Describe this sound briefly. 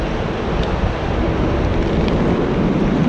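Wind buffeting the microphone, a steady low rumble, with the wash of the sea beneath and a few faint clicks.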